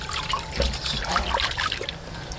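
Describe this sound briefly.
Water sloshing and splashing in a stainless steel bowl as hands wash a whole raw fish in it, with a few louder splashes.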